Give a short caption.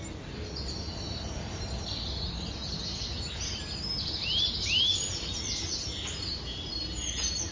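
A chorus of many birds calling at once.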